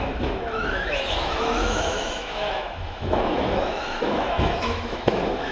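Electric 1/10 short-course RC trucks driving past, their brushless motors whining up and down in pitch as they accelerate and brake, with tyre noise on the carpet. Two sharp knocks come in the second half.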